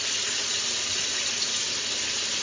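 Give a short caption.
Chicken frying in hot oil in a pan: a steady sizzle.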